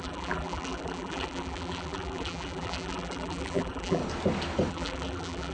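Steady light ticking, about two ticks a second, over a faint hum, with four dull knocks about three and a half seconds in.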